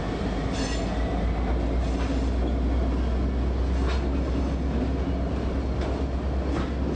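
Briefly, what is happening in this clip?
Union Pacific diesel freight locomotive horn sounding three blasts for the crossing.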